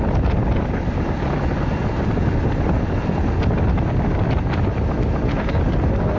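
Steady, loud wind rush buffeting the microphone on a moving motorcycle, over low road and engine rumble. A faint wavering tone comes in near the end.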